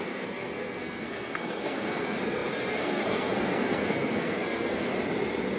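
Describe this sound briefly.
Freight train of container and trailer wagons passing.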